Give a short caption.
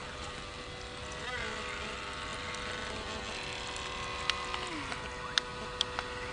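Small electric motor of an RC boat whining as it runs across the water.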